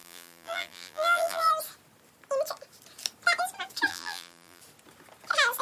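A child's high-pitched voice in short bursts of a second or so, with quiet pauses between.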